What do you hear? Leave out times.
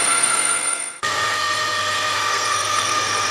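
Metal lathe running while turning a copper bar: a steady machine whine with several fixed tones.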